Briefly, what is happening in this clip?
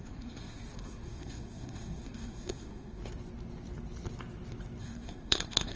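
Baseball trading cards being flipped through by hand, faint slides and ticks of card stock against card stock over a steady low hum.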